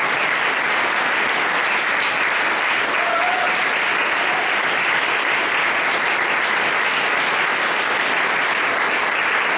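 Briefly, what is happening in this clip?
Audience applauding, a long, steady round of clapping after a performance of a choir and orchestra.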